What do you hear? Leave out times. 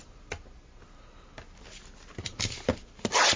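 Trading cards in plastic sleeves and a shrink-wrapped card box being handled on a table: light taps and clicks.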